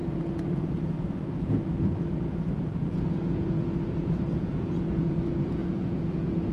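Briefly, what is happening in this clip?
Cabin noise inside an Airbus A320 taxiing on its engines: a steady low hum over a constant rumble, with an occasional light bump from the wheels.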